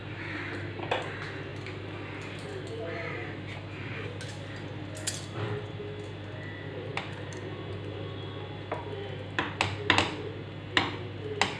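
A utensil clicking and scraping against a stainless steel pan of thick custard halwa: a few sharp knocks spread out, then a quick cluster of them near the end.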